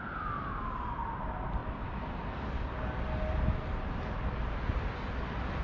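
A distant wailing tone that falls in pitch over about a second and a half, followed by a fainter steady tone, over low wind rumble on the microphone.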